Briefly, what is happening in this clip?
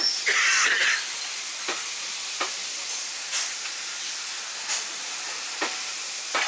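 Steady steam hiss from a steam-hauled train.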